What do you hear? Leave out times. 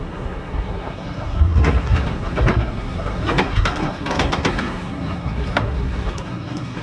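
Toyota Tacoma pickup truck engine running as it drives past towing an empty utility trailer over grass.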